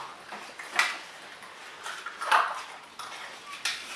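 Rolled paper draw slips being unrolled by hand: soft rustling broken by a handful of short, sharp crinkles.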